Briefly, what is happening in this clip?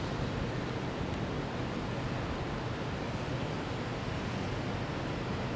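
Steady, even rushing noise of city traffic heard from high above the streets, blended into one continuous roar with no single sound standing out.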